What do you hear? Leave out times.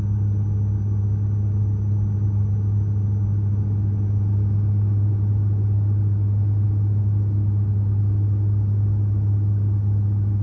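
Cabin drone of a De Havilland Canada Dash 8 Q400's turboprop engines and propellers.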